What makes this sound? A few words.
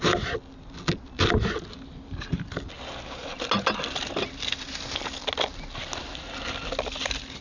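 knife chopping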